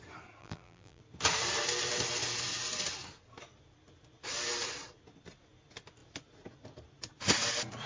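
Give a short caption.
Three short loud bursts of a whooshing motor-driven tool.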